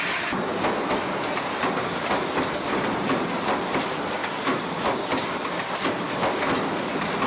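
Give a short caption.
Tin pencil-box production line running.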